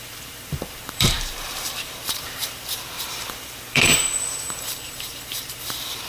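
Two sharp metallic clinks of hand tools being picked up and handled, about half a second in and again about three and a half seconds in, the second louder with a brief high ring, between faint small clicks.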